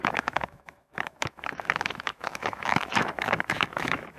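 A pouch of dry cat treats being torn open and handled, its packaging crinkling, with many small irregular crackles and clicks as the biscuits are shaken out.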